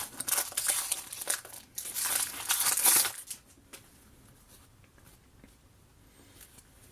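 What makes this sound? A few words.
card wrapper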